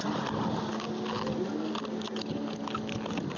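Folding knife slicing through packing tape on a cardboard box, then the box's cardboard flaps pulled open, with scraping, crackling and clicking of the cardboard. A steady low hum runs underneath and stops shortly before the end.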